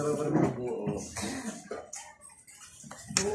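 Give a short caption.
A man's voice mumbling without words through a full mouth while eating.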